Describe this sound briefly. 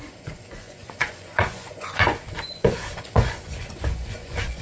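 Thin wooden rolling pin (oklava) rolling out yufka dough on a wooden board: an irregular run of wooden taps and knocks with soft rubbing.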